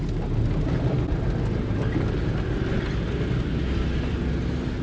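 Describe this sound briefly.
Pickup truck driving slowly over grass, its engine running steadily at low speed.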